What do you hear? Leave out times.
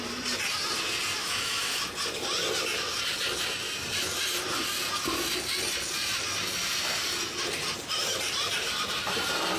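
LEGO Mindstorms NXT robot's servo motors whirring as it drives along the line and steers, with a steady hiss and scattered light clicks.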